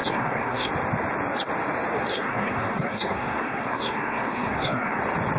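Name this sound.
bird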